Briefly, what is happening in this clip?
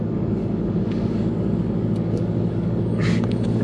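Steady engine and road hum inside a moving car's cabin.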